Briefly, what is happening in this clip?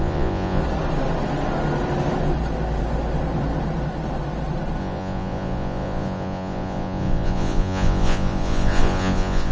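Inside a worn-out Scania CL94UB city bus under way: a steady diesel drone with a faint whine that rises and falls several times as the bus speeds up and slows.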